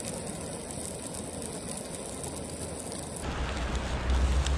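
Sliced onions sizzling and crackling in a hot frying pan as they caramelize. About three and a half seconds in, the sizzle gives way to a lower, steady rushing sound.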